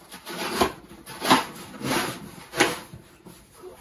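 A snow shovel scraping and scooping through snow: four rough scraping strokes, each a little under a second apart, with lighter scuffing between them.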